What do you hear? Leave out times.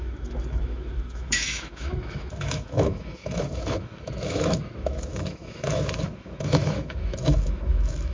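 A table fork raking wax cappings off a capped honeycomb frame to uncap it for extraction.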